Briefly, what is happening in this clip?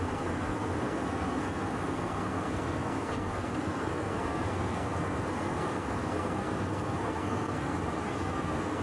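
Steady drone of jet engines and rushing airflow heard inside an air-refuelling tanker in flight during refuelling, with a low hum running under it.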